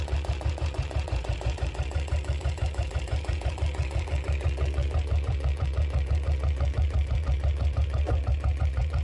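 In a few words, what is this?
motorcycle engine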